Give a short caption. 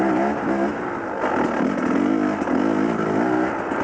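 Dirt bike engine running under load on a rough trail, its revs rising and falling repeatedly, with a few brief dips as the throttle is eased.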